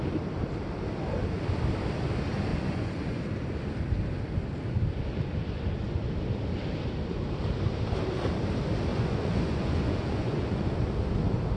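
Ocean surf washing steadily, with wind rumbling on the microphone.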